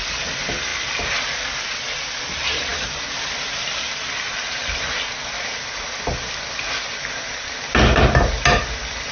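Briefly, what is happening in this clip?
Chicken frying and sizzling in a terracotta clay pot while a wooden spatula stirs it, with occasional soft taps against the pot.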